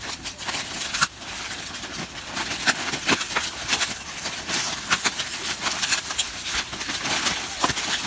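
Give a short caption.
Plastic snack wrappers crinkling and crackling in irregular, rapid clicks as monkeys grab and tear at the packaged cakes.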